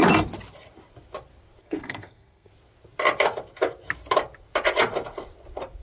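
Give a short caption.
Irregular clicks, knocks and rattles of tools and parts being handled.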